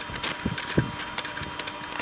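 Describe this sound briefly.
Open-end wrench clicking and clinking against a small bolt head, lifted off and re-seated a little turn at a time while the bolts holding a lathe's lead screw direction change gearbox are tightened. Many small irregular metal clicks.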